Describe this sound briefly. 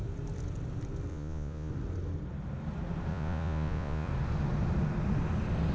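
Car waiting at a traffic light with a low steady hum.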